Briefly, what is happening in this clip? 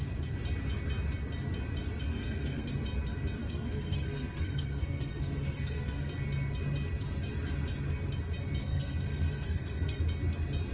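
Freight train tank cars rolling past a grade crossing: a steady, loud rumble of steel wheels on the rails that holds without a break.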